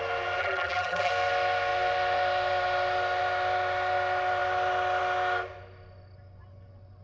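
Steam whistle of the C58-class steam locomotive C58 363, sounded as the departure signal: one loud, long blast of steady pitch lasting about six seconds, then cut off.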